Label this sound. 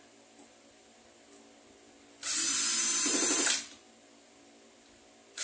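cordless screwdriver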